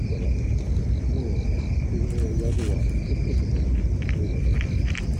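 Night insects trilling steadily, a constant high note with a faint pulsing chirp above it, over a low background rumble. Near the end, a few sharp clicks as a cat crunches dry kibble.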